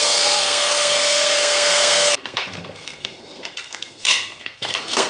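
A steady rushing motor noise that stops abruptly a little over two seconds in, followed by quiet with scattered clicks and knocks of tools being handled, two of them sharper near the end.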